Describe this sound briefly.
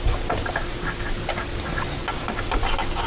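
Scattered small clicks, taps and knocks of hands working the metal lever linkage of a Dual CS 607 turntable's tonearm lift mechanism, over a faint steady hum.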